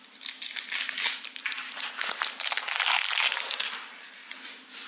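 A thin clear plastic wrapper from a Kinder Surprise toy crinkling as it is handled, in uneven bursts that are loudest around the middle and fade near the end.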